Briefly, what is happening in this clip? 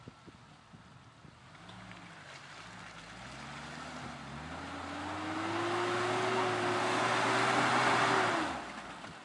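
A lifted Jeep Cherokee XJ's engine revving hard in three long bursts as it tries to climb a steep, muddy hill.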